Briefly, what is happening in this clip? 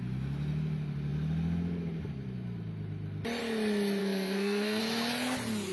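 Car engines revving hard and accelerating at a street drag race, their pitch climbing and dropping again and again.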